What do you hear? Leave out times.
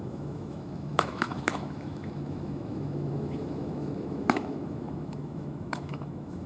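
Baseballs smacking into leather gloves during a game of catch: about fifteen sharp pops at irregular intervals, some close and loud, others fainter from pairs further off. A steady low hum runs underneath.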